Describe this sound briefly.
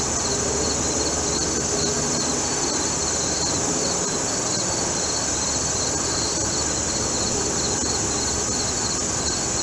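Steady woodland insect chorus of crickets and other insects.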